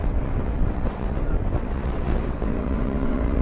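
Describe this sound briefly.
Yamaha Ténéré 700 parallel-twin adventure motorcycle running on the move, mixed with heavy wind rush over a helmet-mounted microphone.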